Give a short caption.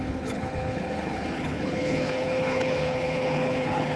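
Steady open-air noise on a frozen-lake skating area, with a faint steady machine hum and distant skaters' voices now and then.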